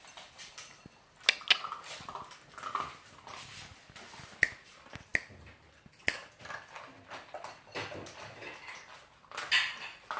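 Small dog crunching dry food from a bowl, irregular chewing with several sharp clicks through it and a louder burst of crunching near the end.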